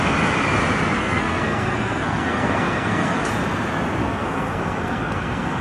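Steady rushing noise of heavy rain and wind.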